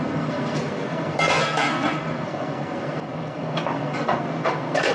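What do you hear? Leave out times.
Steady kitchen hum while cooking in a stainless steel pan on a gas stove, with short clinks and scrapes of utensils against the pan.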